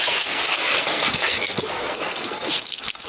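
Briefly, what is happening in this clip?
A Staffordshire terrier nosing and digging through fresh snow: crunching and scraping of snow mixed with the dog's short snuffles and squeaks.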